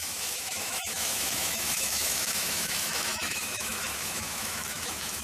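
Chopped onions and ginger-garlic paste sizzling in hot oil in a non-stick kadai as they are stirred with a spatula: a steady hiss. They are being sautéed to cook off the paste's rawness.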